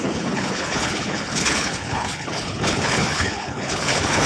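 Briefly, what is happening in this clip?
Passenger train pulling into a station, with the steady rumble of the approaching locomotive and scattered knocks of wheels over the rail joints.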